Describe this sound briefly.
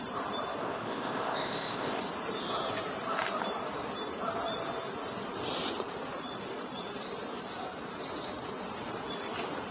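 Chorus of summer insects: a steady, high-pitched shrill drone that holds without a break.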